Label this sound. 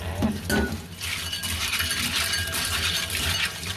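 clam shells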